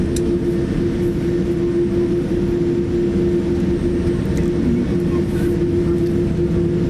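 Cabin noise of a Boeing 787-8 airliner taxiing: a steady low rumble with a constant hum over it.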